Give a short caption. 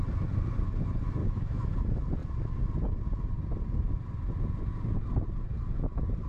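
Yamaha R15M's single-cylinder engine running steadily as the motorcycle rides slowly over a rough rural road, heard from the rider's seat.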